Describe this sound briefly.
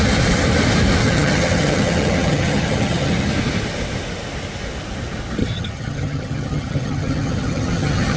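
Sea surf breaking and washing up a sand-and-pebble beach.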